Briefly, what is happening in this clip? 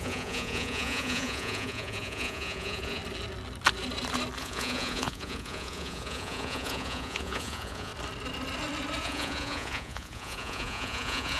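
Electric motor and gear train of a radio-controlled scale rock crawler whining as it crawls up rock, the pitch rising and falling with the throttle.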